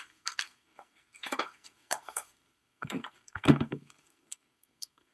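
Short scratchy rustles and rips, about six of them, from a neoprene swim cap and its Velcro chin strap being pulled on and fastened under the chin. The loudest come about three and a half seconds in.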